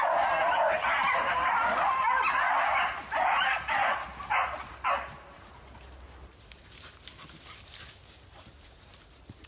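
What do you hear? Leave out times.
A pack of beagles baying continuously, many voices overlapping as they run a swamp rabbit's track.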